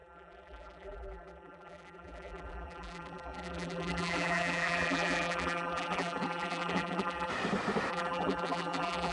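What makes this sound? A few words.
freight train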